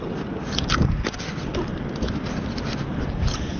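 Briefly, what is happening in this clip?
Electric kick scooter rolling slowly over concrete, with a steady rumble and a scatter of clicks, knocks and scrapes from the scooter and the rider's jacket brushing the chest-mounted camera.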